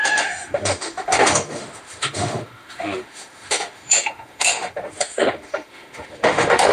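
Scattered clicks and knocks of hands and metal tools on a removed mini-excavator hydraulic control valve bank.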